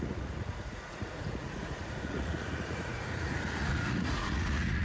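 Wind buffeting the microphone, with a motor vehicle's engine drone growing steadily louder from about halfway through as it approaches.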